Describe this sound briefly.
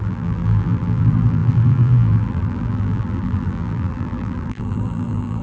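Steady low mechanical hum, like an engine running.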